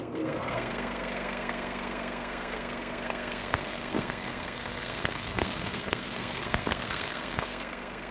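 Old film projector running with a steady hum, overlaid with the scattered pops and crackle of a scratched, worn film print. A sharp click comes at the very start, and a hiss rises about three and a half seconds in and drops away near the end.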